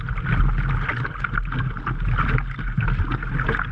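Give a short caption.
Water sloshing and splashing around a camera at water level on the nose of a board, over a low steady hum.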